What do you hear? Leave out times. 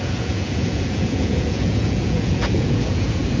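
Belkommunmash BKM 802E tram running on its rails: a steady rumble of wheels and running gear.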